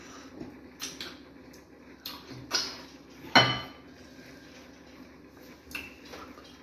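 Close-miked eating by hand: fingers working fufu in a ceramic bowl of banga soup, with a series of short clinks and wet mouth sounds, the loudest about three and a half seconds in with a brief ring.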